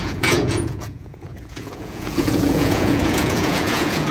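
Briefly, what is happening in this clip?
Metal storage-unit door being unlocked and opened: clicks and knocks from the padlock and latch.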